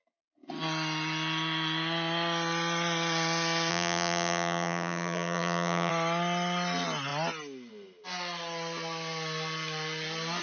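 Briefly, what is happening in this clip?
Two-stroke chainsaw held at full throttle, cutting through mango tree limbs in several long steady stretches. Its pitch dips and climbs back each time it comes off the cut.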